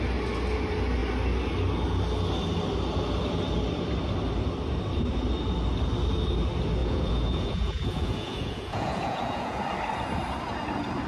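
An articulated low-floor electric tram passing close by: a heavy low rumble of steel wheels on rails with a thin, steady high-pitched whine. About eight and a half seconds in, the sound changes abruptly to lighter street noise with a tram further off.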